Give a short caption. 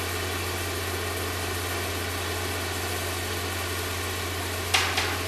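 Mobile crane's engine running steadily at idle.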